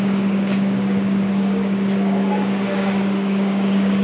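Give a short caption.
A steady low hum with background hiss, with faint, soft rustles of a hand mixing dry flour and chopped fenugreek leaves in a steel bowl.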